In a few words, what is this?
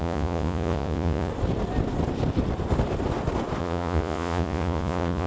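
wind noise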